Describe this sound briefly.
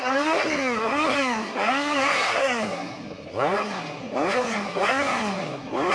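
Kawasaki Z900's inline-four engine revved in quick, repeated throttle blips through a custom stainless header and SC Project slip-on silencer.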